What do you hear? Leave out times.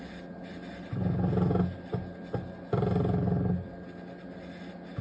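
Floppy disk drive on a ZX Spectrum's FIZ disk interface, seeking while loading a game.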